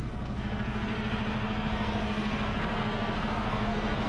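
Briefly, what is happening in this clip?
Semi-truck diesel engine running steadily at low speed, heard from inside the cab while the truck manoeuvres.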